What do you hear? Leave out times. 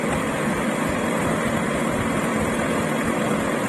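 A steady mechanical drone with hiss, like a motor running, holding an even level with no strokes or changes.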